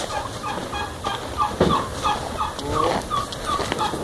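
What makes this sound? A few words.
fowl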